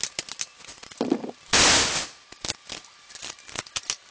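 Clicks and knocks of hands handling a metal paint pressure pot, with one loud, sharp burst of noise a little under two seconds in that dies away over about half a second.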